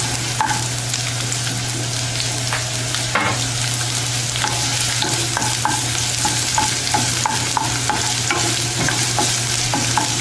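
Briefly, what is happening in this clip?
Diced onion frying in hot oil in a nonstick pan with a steady sizzle, the onion just added to the hot oil. A wooden spoon stirs and scrapes it around the pan with many short, irregular scraping ticks.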